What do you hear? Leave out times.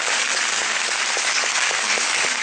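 Audience applauding.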